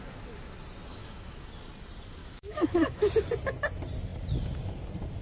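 Insects buzzing with a steady high-pitched tone. About halfway through, short loud bursts of people's voices come in over a low rumble.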